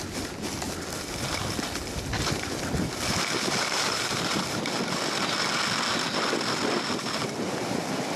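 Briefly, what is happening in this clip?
Snowblades sliding and carving over packed snow, a rushing hiss that swells and fades with each turn, mixed with wind buffeting the microphone.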